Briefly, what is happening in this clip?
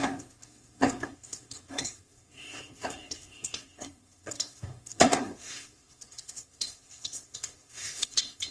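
Peeled boiled duck eggs being turned and rubbed with turmeric by hand in a bowl: an irregular run of soft knocks and rubbing as the eggs roll against each other and the bowl.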